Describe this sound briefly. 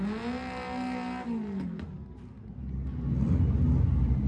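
Drag-race car engines revving in repeated quick blips, the pitch rising and falling each time.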